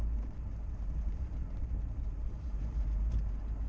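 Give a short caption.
Low, steady rumble of a truck's engine heard inside the cab as it backs slowly with a boat trailer in tow.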